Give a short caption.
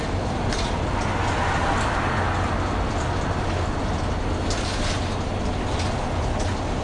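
Dennis Dart single-deck bus running along the road: a steady low engine drone with road noise, a few brief rattles and gentle swells in the engine sound.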